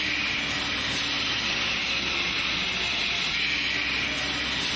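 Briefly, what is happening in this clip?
Oxy-fuel cutting torch jet running steadily as the CNC machine cuts steel plate: a loud, even hiss.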